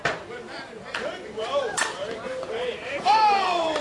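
Slowpitch softball struck by a bat: a sharp, ringing ping about two seconds in, after a couple of sharper knocks. Near the end comes a long, loud shout that falls in pitch.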